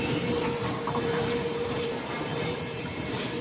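Fuvico GT-635ARD two-sided planer with spiral cutterheads running and planing boards as they are fed in: a loud, steady machine noise with a constant whine.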